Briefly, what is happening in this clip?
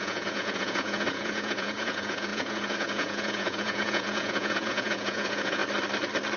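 Magic Bullet blender motor running at full speed, loud and steady, grinding thawed corn kernels into a thick batter.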